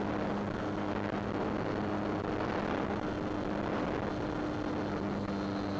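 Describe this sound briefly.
Durafly Tundra RC plane's electric motor and propeller, heard from its onboard camera under heavy wind rush.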